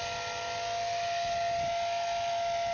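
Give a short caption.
Blade 300 CFX electric RC helicopter in flight: a steady high whine from its electric motor and drivetrain, with the buzz of the spinning main and tail rotors. The pitch rises and falls several times as it manoeuvres.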